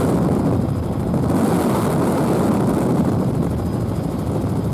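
Helicopter in flight, heard from inside the passenger cabin: a loud, steady din of engine and rotor.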